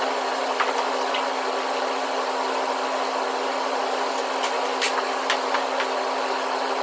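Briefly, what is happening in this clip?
Steady hum and hiss of room noise.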